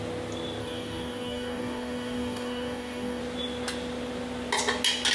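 A steady hum holding two pitches, with a few short slurping sounds about four and a half seconds in as curry is tasted off a spoon.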